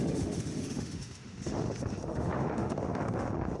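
Wind buffeting a handheld phone's microphone while riding a bicycle: a loud, rough rumble with many small jolts, dipping briefly just over a second in.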